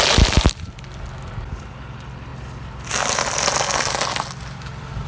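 Car tyre rolling over a pile of peanuts in their shells, cracking and flattening them. A loud crunching burst with two low thumps comes right at the start, then a second, longer stretch of crackling crunches about three seconds in.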